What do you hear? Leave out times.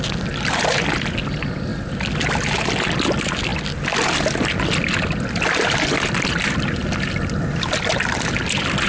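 A slaughtered chicken dunked and swished up and down by its feet in a large pot of hot scald water: irregular sloshing and splashing. This is the scald that loosens the feathers before plucking.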